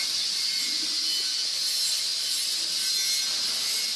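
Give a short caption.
A few light clicks and knocks.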